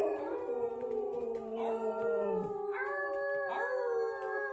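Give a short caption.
Siberian husky howling together with people howling along, several long wavering tones overlapping and gliding.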